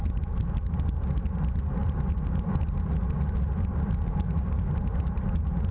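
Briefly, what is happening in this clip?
Steady, loud wind rumble on the microphone of a bike-mounted action camera riding at racing speed in a bunch of road cyclists.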